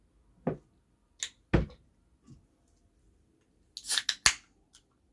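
A few separate knocks as things are set down on a table, then an aluminium soda can is cracked open about four seconds in: a sharp pop of the tab with a short fizz, the loudest sound here.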